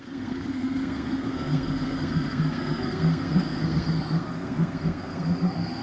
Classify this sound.
Sound effects > Vehicles